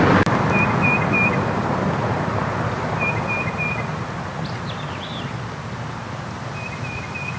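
Outdoor ambience: a bird repeats a short call of three or four quick high notes several times, with a few falling whistled notes midway. Under it runs a steady low outdoor rumble that fades slightly, and the sound cuts off abruptly near the end.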